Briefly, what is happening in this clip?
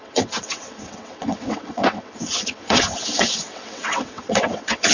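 Cardboard box being handled by hand.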